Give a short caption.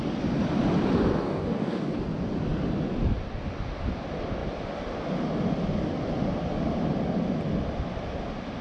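Ocean surf close to the microphone: waves breaking and foamy water washing in and out, with wind rumbling on the microphone.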